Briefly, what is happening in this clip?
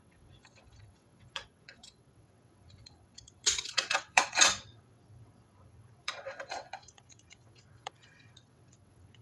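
Small plastic and metal parts of a toy steam engine being handled with a screwdriver on a hard tabletop.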